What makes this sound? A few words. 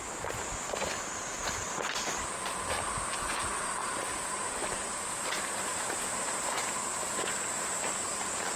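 footsteps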